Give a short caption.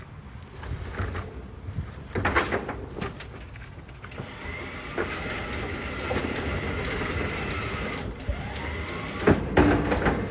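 Electric winch running with a steady whine, hauling an MGB GT bodyshell on wooden pallets up a tilt-bed car trailer.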